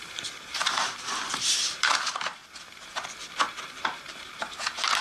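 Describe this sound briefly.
Dog nosing and pawing at a plastic Nina Ottosson treat puzzle: plastic tiles and pegs clattering, knocking and sliding on the board in irregular bursts.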